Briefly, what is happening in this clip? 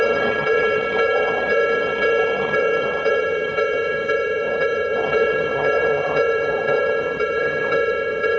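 Japanese railway level-crossing warning bell ringing steadily.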